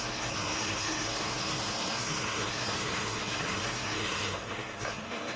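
Automatic CTO carbon block filter packing machine running: a steady rushing noise for about four and a half seconds, then a few sharp clicks near the end.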